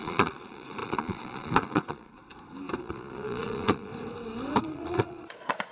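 Skateboard on concrete: sharp clacks of the board hitting and landing off a concrete bench, then the wheels rolling over the path with repeated clicks from the pavement seams.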